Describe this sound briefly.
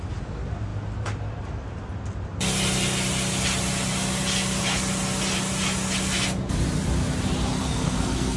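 Pressure washer running.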